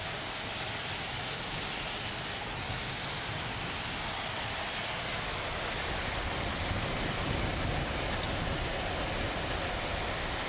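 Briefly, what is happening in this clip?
Heavy rain pouring down steadily in a downpour.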